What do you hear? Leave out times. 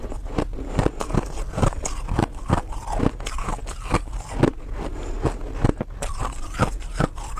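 Close-miked crunching of reshaped shaved ice being bitten and chewed.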